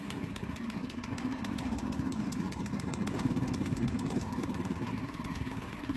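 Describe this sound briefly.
Petrol engine of a WEMA WM900 motor hoe running steadily.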